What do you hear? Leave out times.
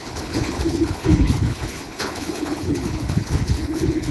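Domestic pigeons cooing, many low warbling coos repeating and overlapping throughout.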